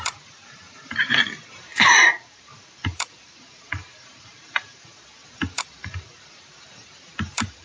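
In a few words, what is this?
computer mouse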